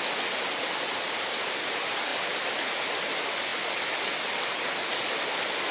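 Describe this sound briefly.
Whitewater rushing steadily over a rocky ledge and churning through a river hole, running high on a dam release. It is one even, unbroken rush throughout, with no separate splashes standing out.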